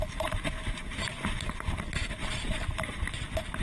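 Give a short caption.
Mountain bike riding down a bumpy grass track: the frame and parts rattle and knock irregularly over a low rumble of the tyres.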